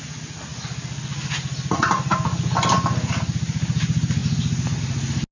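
A motorcycle engine running with an even pulsing beat, louder after the first two seconds, with a few sharp clicks of handling over it.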